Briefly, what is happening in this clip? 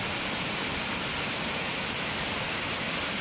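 Paulina Falls, a waterfall on Paulina Creek, rushing steadily.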